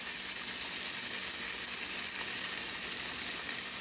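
Salmon sizzling on the hot plates of a small electric countertop grill with its lid shut: a steady high hiss that eases slightly over the seconds.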